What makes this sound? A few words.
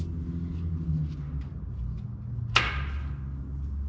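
torque wrench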